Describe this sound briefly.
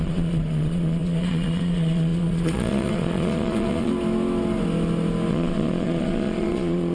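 Hyundai Excel race car's four-cylinder engine at racing speed, heard from inside the cabin. It is held high and steady.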